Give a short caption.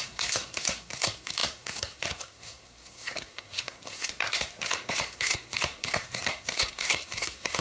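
A deck of tarot cards being shuffled by hand.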